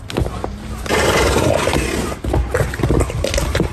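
Elephant seals mating: a bull clasping and mounting a female, with a long breathy, rasping vocal exhalation about a second in and several sharp slaps of flippers and bodies.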